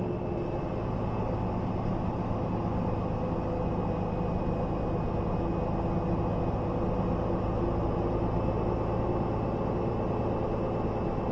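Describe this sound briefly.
Heard from inside the cabin, a 1992 MAN SL 202 city bus's diesel engine pulls under load.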